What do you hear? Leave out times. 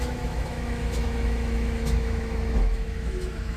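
Heavy machinery running steadily: a diesel engine and hydraulics heard from inside a loader's cab, with a firewood processor working nearby. Its pitch shifts slightly now and then.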